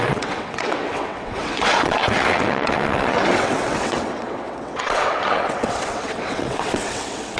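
Ice hockey play: skate blades scraping the ice, with a long, loud scrape about one and a half seconds in, and a scattering of sharp clacks from sticks and pucks striking ice and goalie pads.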